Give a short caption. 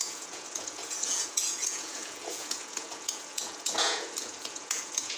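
Steel ladle knocking and scraping against a metal pot as soft cooked vegetables are mashed and stirred into pav bhaji.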